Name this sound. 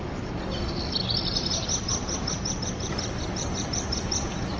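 bird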